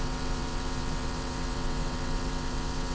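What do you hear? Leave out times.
Steady electrical mains hum, a stack of evenly spaced tones with a faint hiss above, picked up in the screen recording's microphone line.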